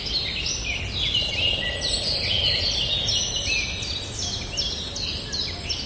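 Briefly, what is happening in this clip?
Many small songbirds chirping at once in a dense, continuous chorus of short high notes, over a faint low rumble.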